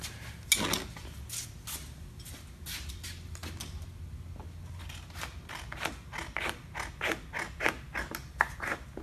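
Hand snips cutting 26-gauge sheet metal along a scribed line: a series of short crisp snips, sparse at first, then a regular run of about three a second through the second half.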